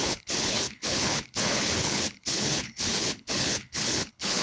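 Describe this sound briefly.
Harder & Steenbeck Infinity CR Plus airbrush with a 0.3 mm nozzle spraying acrylic paint, a steady hiss of air and paint.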